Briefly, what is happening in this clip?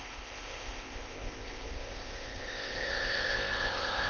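A steady, quiet hiss.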